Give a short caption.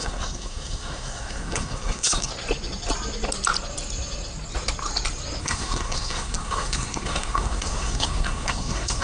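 Close-up eating sounds of caramelized pork skin being bitten and chewed: wet, sticky smacking with many sharp clicks scattered throughout.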